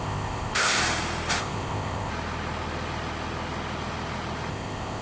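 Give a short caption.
Scania 124G truck's diesel engine running with a steady hum while it drives the loader crane's hydraulics as the boom moves.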